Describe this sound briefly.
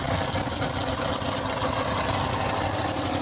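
Drag racing cars' engines idling and running steadily, a loud continuous engine rumble.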